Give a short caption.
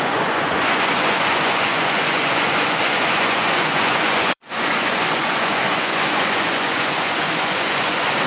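Heavy rain falling steadily and splashing into puddles on muddy ground.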